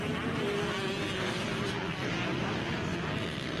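Motocross bikes running on the dirt track, their engines blending into a steady drone with a held, slightly wavering pitch.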